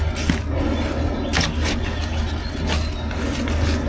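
A small hand trowel digging through bedding of dirt, shredded newspaper and chopped lettuce in a plastic bucket: quiet scraping and rustling, with one sharp knock about one and a half seconds in.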